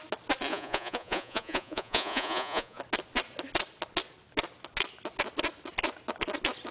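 Armpit farts made by three people at once, pumping their arms against hands pressed into their armpits: a rapid, uneven string of short popping sounds, several a second, overlapping.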